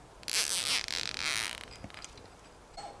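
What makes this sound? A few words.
cable tie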